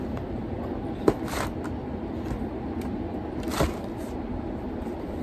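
Cardboard shoebox being handled and tilted in the hands: a sharp tap about a second in, then brief rustles and scrapes of the box shifting, one more near the end.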